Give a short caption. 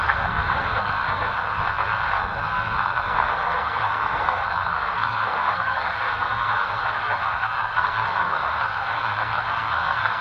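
Twin small 130-size DC motors of a toy RC boat running steadily, with the propellers churning the water.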